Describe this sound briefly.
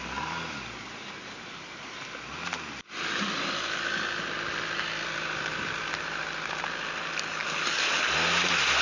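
Land Rover Freelander 2 SUV engine revving up and down in several short rises as the car drives over dirt off-road tracks, with tyre noise on the dirt.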